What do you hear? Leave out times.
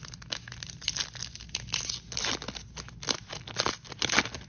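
Foil wrapper of a Topps 2021 Series 1 baseball card pack crinkling and tearing as it is ripped open by hand.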